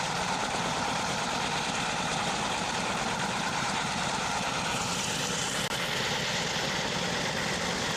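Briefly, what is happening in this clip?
Unmanned Kaman K-MAX helicopter hovering with a sling load. Its intermeshing twin rotors beat in a fast, steady chop over the steady whine of its turboshaft engine.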